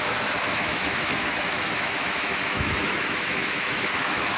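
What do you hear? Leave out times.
Steady rush of a flooded creek running high and fast after heavy rain, mixed with rain falling on an umbrella overhead.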